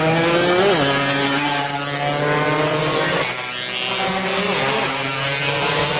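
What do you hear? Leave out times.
Several standard two-stroke underbone (bebek) racing motorcycles revving hard as they race past, several engines overlapping.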